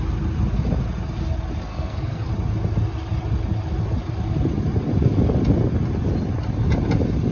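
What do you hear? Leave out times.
Diesel engines of a JCB backhoe loader and tipper truck running steadily as the backhoe works, loading mud.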